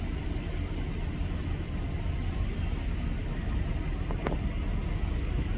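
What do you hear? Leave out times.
Heavy diesel machinery running steadily with a low rumble, with a couple of brief knocks.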